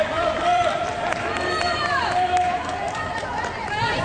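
High voices shouting long calls on a football pitch, one slide falling into a held note, with a few sharp claps in between, over stadium background noise.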